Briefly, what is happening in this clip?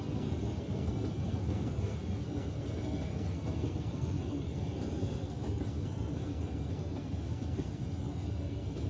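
Freight cars rolling past on the rails: a steady, low rumble of steel wheels on track.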